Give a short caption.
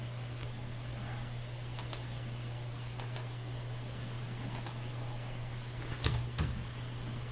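Scattered clicks of a computer mouse and keyboard as dimensions are picked and values typed in, over a steady low hum.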